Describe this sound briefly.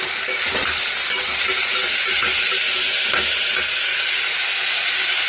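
Cubed brinjal frying in sesame oil in an aluminium pressure-cooker pot: a steady sizzle as the pieces soften.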